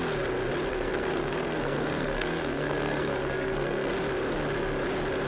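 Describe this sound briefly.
Dirt bike engine running steadily under way.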